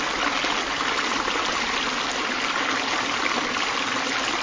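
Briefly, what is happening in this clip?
Shallow stream flowing over a smooth bedrock slab, a steady, unbroken rush of water.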